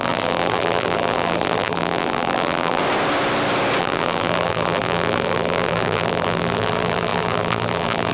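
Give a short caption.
Diesel engines of heavy military trucks running and revving as they grind along a muddy track, the engine pitch rising and falling several times.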